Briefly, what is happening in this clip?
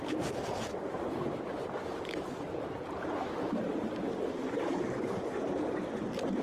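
Sea water lapping and sloshing against the pier.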